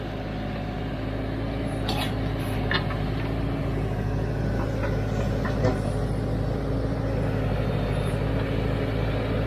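Branson compact tractor's diesel engine running steadily while the backhoe digs, with a few faint knocks from the bucket working the dirt.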